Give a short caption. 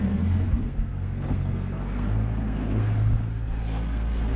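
Small trailer boat's engine running steadily under way, with water rushing past the hull and wind buffeting the microphone, and a few light knocks.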